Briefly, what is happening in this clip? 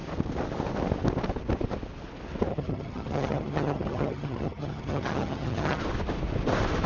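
Wind rushing over a handlebar-mounted camera's microphone on a bicycle descending at speed. It is a steady, loud rush that swells and drops in gusts.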